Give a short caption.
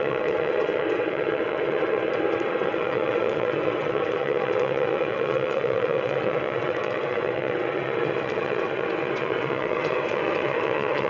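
Lionel FT diesel model train running steadily around a three-rail O-gauge track with its passenger cars: an even mechanical whir from its twin motors and gearing and its wheels on the rails.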